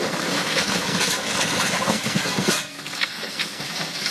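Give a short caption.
Hydraulic concrete crusher on an excavator arm biting through a concrete wall: continuous grinding and crumbling of concrete with sharp cracks now and then as pieces break off. Under it runs the steady hum of the excavator's engine and hydraulics.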